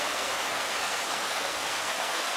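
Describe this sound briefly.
Small waterfall cascading over rock ledges into a creek pool.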